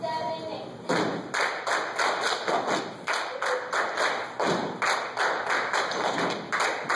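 Children's step team stepping: stomps and hand claps in a steady rhythm, about three strikes a second, starting about a second in.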